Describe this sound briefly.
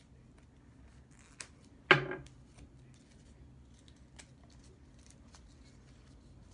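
Electrical tape being handled and pressed onto a baseball.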